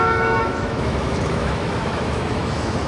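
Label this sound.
car horn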